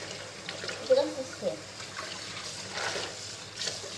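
Water running from a kitchen tap into a sink, with a few clinks near the end and a brief snatch of voice about a second in.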